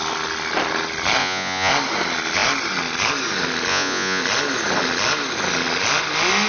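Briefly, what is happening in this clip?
Cummins turbodiesel pickup engine heard close at its tailpipe.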